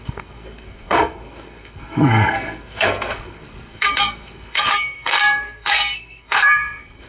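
A few scattered knocks, then five sharp ringing metal clangs about half a second apart: steel griddle spatulas being struck together.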